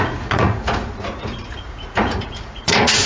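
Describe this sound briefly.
Pneumatic hole punch punching plug-weld holes through the lip of a car's rear lamp panel, one sharp clack for each stroke.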